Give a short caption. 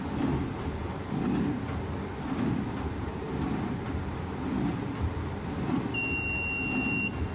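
QZ1300 paper sheet-cutting machine running.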